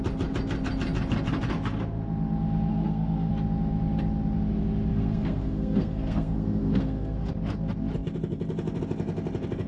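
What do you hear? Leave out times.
Mini excavator's hydraulic breaker hammering into the ground with rapid, even blows over the machine's steady engine.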